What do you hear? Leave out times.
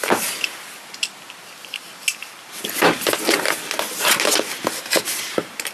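A cardboard subscription box being opened by hand: scattered clicks and taps from handling the box and packaging.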